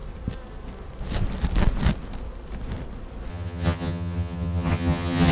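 Honeybees buzzing around the hive, with scattered rustles and clicks of wire mesh and tie wire being handled.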